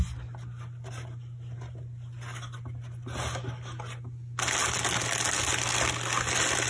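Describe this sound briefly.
Clear plastic packaging bag and bubble wrap crinkling as they are pulled open and handled.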